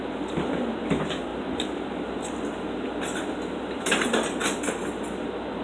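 Eating utensil scraping and clicking against a dinner plate as food is cut and picked up, with a cluster of scrapes about four seconds in, over a steady faint hiss.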